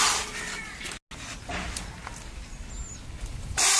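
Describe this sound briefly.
Two-man electric chainsaw with a long Sharp bar cutting through hardwood logs: a steady high whine with the chain rasping through the wood.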